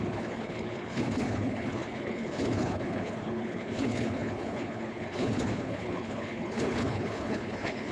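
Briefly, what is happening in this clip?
Shine Straw paper straw making machine running.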